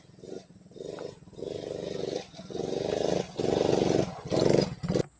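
Small youth ATV engine revving in a series of short bursts, each under a second, growing louder through the middle and cutting off about four and a half seconds in.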